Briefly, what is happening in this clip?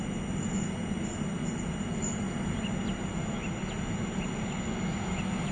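Steady low rumble and hiss of an outdoor railway station.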